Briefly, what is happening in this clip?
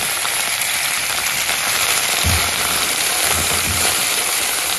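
Sliced okra and diced vegetables frying in oil in an aluminium saucepan, a steady sizzle, with the low knocks of stirring against the pan.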